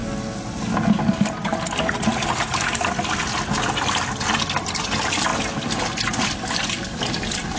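Water splashing and sloshing in a live-bait bucket as a hand stirs through it and scoops up live shrimp, with an aerator bubbling. The splashing starts about half a second in and is loudest just after.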